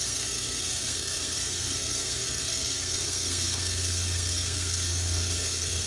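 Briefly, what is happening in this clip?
Lampworking bench torch burning with a steady hiss.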